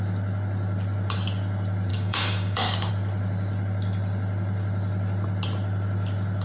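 Metal spoon and fork clinking and scraping on a ceramic plate while eating rice, a few separate clinks with the loudest pair about two and a half seconds in. A steady low hum sits underneath.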